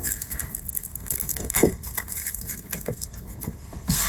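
Dried peony root being broken apart by hand over a mortar: faint, scattered crackles and small snaps, one sharper snap a little under two seconds in. A soft rubbing starts near the end.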